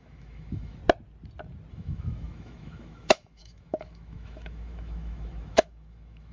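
A cleaver chopping a mud crab on a wooden chopping board. Three sharp, loud strikes come about two seconds apart, with lighter taps and clicks between them.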